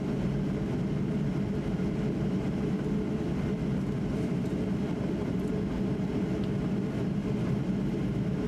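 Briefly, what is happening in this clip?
Cabin noise inside a Boeing 737-800 taxiing: the steady, deep drone of its CFM56 turbofan engines at taxi thrust.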